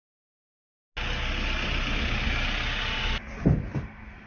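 Steady rushing roar of floodwater pouring through rapids, with a low rumble, starting about a second in and cutting off abruptly. Then quieter handling noise with two dull thumps of filled sandbags being dropped, the first the loudest.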